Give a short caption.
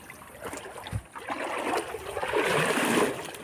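River water splashing and sloshing as someone works through it, with two louder surges.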